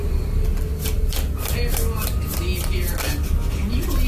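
A small deck of cards being shuffled and handled by hand: a series of short, crisp flicks and taps of card stock, irregularly spaced, over a steady low hum.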